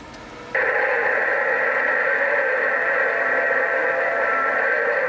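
President HR2510 radio's speaker giving a steady hiss of received static that comes on suddenly about half a second in, with faint steady whistles in it.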